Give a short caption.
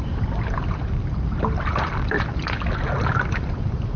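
Footsteps wading through shallow muddy water and treading on wet leaves and grass, in uneven clusters of sloshing and rustling over a low steady rumble.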